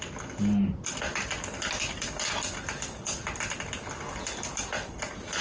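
Chopsticks clicking and tapping irregularly against a metal camping pot and bowl while noodles are being eaten, with a short hummed "mm" just before half a second in.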